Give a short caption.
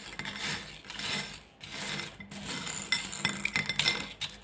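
Small beads clinking and rattling against a glass bowl as a hand stirs them through slime.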